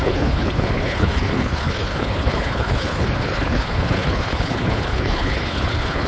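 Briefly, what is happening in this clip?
Business jet engines heard at a distance: a steady, even rush of jet noise that neither rises nor falls.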